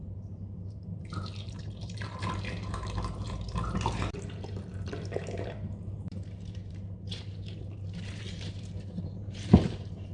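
Water poured from a glass measuring jug into a glass vase of tulip stems, splashing for about three seconds starting a second in. Afterwards faint rustling of the stems and one sharp knock near the end.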